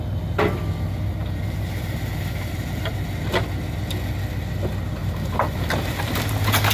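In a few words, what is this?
timber truck crane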